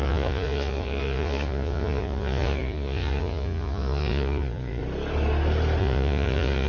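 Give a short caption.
All-wheel-drive off-road motorcycle engine running under load.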